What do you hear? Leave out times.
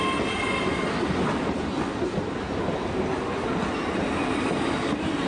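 A long GWR Hitachi Intercity Express Train rumbling slowly past along the platform, wheels clattering on the track.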